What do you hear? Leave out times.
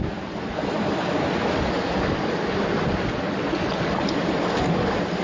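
Wind buffeting the camera microphone in uneven low gusts, over a steady wash of sea surf.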